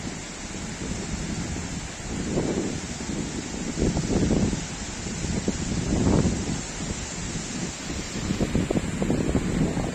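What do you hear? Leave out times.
Wind buffeting the microphone in irregular gusts over a steady rushing hiss of the flooded Manjira river flowing under the bridge.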